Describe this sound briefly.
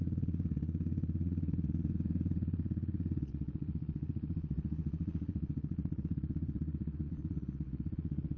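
Yamaha scooter engine running steadily at cruising speed, heard from the rider's seat.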